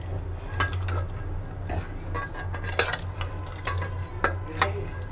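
Metal spatula clinking and scraping against the inside of a pressure cooker while lifting boiled mutton out of its cooking water: a string of sharp, irregular metal clinks.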